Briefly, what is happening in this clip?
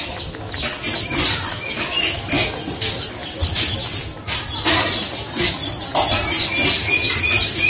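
Small birds chirping rapidly and almost without pause.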